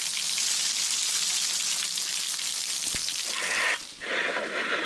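Small forest waterfall, its flow low: water falling and splashing in a steady hiss. About four seconds in the sound drops out briefly and comes back changed.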